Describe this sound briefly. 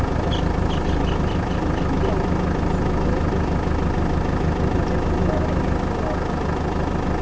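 Vehicle engine.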